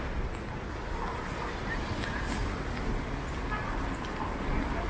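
City street traffic: cars and a bus driving past on a wet road, with passers-by talking.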